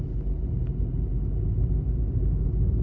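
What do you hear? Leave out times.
Steady low rumble of a car driving at city speed, heard from inside the cabin: tyre and engine noise.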